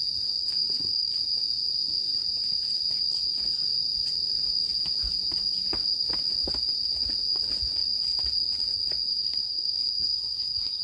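Insects singing in one steady, unbroken high-pitched drone, with faint footsteps on the trail beneath it.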